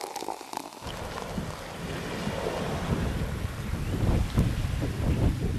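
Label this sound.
wind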